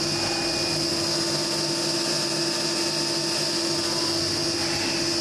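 CNC milling machine spindle running with an end mill cutting a metal workpiece under flood coolant spray: a steady high tone and a lower hum over the hiss of the coolant.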